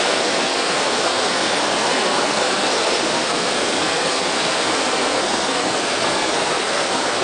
Wind blowing through cottonwood trees on a hot June day in a canyon in Grand Staircase/Escalante National Monument, Utah. This recording is a combination of three recordings I made with a Tascam DR-40. I cut out any mic noise and removed some of the lower frequencies to reduce mic noise. You can hear the leaves clattering together pretty well, and no cars or airplane noise.